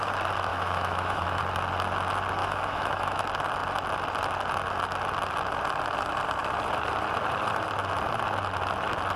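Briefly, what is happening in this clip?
Go-kart engine running hard as the kart laps the track, heard from a camera mounted on the kart.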